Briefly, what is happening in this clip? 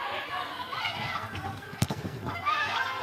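Indoor volleyball rally: the ball is struck several times in sharp hits, shoes squeak on the court, and players call out over arena crowd noise.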